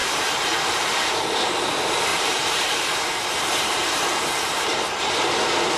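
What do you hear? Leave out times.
Oxy-acetylene cutting torch hissing steadily as it blows a seized, broken-off bolt out of its threaded hole.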